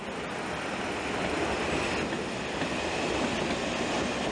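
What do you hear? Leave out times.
Narrow-gauge passenger train running past close by: the wheels clatter over the rail joints and the carriages rattle.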